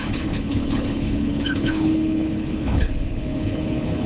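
Hydraulic excavator's diesel engine and hydraulic pump running under load, heard from inside the cab, as the bucket dumps soil into a dump truck. A steady whine strengthens around the middle, and a knock sounds about three seconds in.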